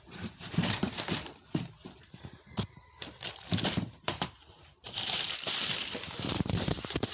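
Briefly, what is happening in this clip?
Rustling and handling noise close to the phone's microphone.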